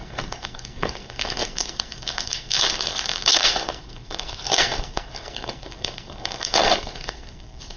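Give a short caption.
Wrapper of a 1989-90 NBA Hoops basketball card pack crinkling as it is handled and torn open.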